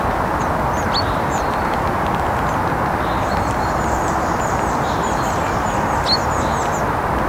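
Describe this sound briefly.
Songbirds chirping and trilling faintly and high over steady background noise.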